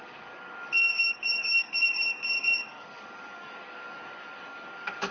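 Restaurant coaster pager's buzzer beeping when it is called: a rapid run of high-pitched beeps lasting about two seconds, starting a little over half a second in. Near the end there is a sharp plastic clack as a pager is handled on the charging stack.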